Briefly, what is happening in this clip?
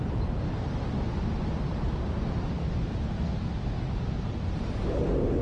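Wind rushing over an action camera's microphone from the airspeed of a tandem paraglider in flight.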